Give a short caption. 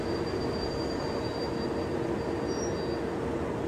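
Class 37 locomotive's English Electric V12 diesel idling.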